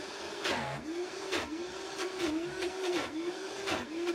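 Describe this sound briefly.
Vitamix blender motor running on high, grinding roasted peanuts into peanut butter while the tamper pushes them into the blades.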